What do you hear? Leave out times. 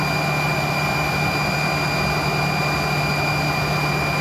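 Tupolev Tu-134's rear-mounted Soloviev D-30 turbofans running steadily, heard inside the cabin: a constant high whine over a low hum and rushing noise, typical of the jet on the ground moving along the taxiway.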